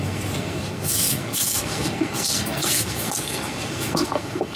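Dry grass rustling and crackling in irregular bursts as a knife blade on the end of a walking stick is pushed and scraped through it, with a few small clicks.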